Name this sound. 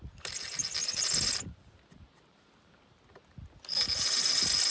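cordless drill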